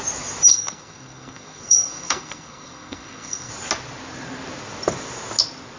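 A small cleaning pad rubbing across a glossy laptop screen, giving scattered short squeaks and taps, about one a second.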